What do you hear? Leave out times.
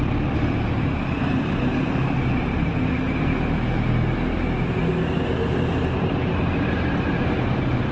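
LiAZ-677M bus's V8 petrol engine running as the bus drives along the street, with a steady high whine over the engine drone. The bus first pulls away.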